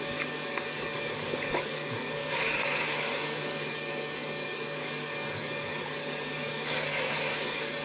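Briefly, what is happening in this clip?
Scuba regulator breathing heard underwater.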